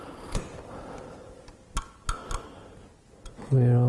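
A few light, sharp clicks, spread out, of small hand tools against the wood as the walls of a groove are cleaned up with a knife. Near the end comes a short hummed voice that falls in pitch.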